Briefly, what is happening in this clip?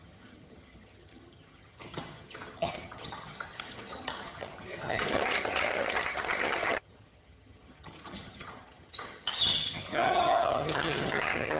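Table tennis ball clicking off rackets and table in quick exchanges, in several rallies separated by short pauses. Loud voice shouts break in during the rallies.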